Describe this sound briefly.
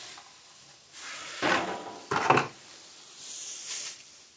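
Several knocks and clunks, like a door or hatch being handled.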